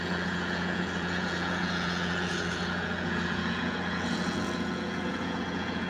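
Hitachi Zaxis 210 excavator's diesel engine running with a steady hum while it digs and swings a loaded bucket of black soil over a dump truck.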